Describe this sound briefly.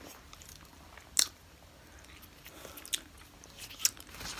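Close-up chewing and biting of a bacon burger on a pretzel bun: quiet mouth sounds with scattered sharp clicks.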